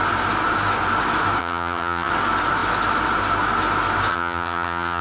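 Metal lathe running steadily, spinning a quarter-inch stainless steel piston rod while it is lapped with a hand-held aluminium lapping block charged with diamond paste.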